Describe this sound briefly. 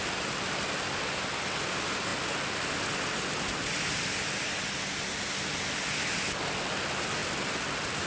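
Steady rushing wind noise from the airflow in gliding flight, even and unbroken, with a faint low hum beneath it.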